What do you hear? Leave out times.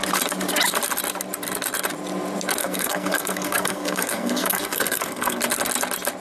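Rapid faint clicking of a manual ratcheting pipe threader cutting threads on 1-inch black iron pipe, sped up, over a steady low hum.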